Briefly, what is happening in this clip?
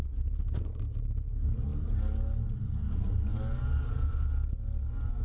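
Speedway derby car's engine heard from inside the car, revving up and down under a constant heavy low rumble.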